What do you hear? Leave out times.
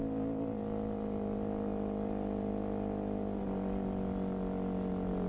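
Dual-sport motorcycle engine running under way on a dirt trail, its pitch rising and falling with the throttle.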